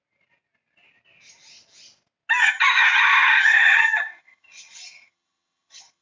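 Red junglefowl rooster crowing once, a single crow of nearly two seconds starting about two seconds in. Faint short high chirps come before and after it.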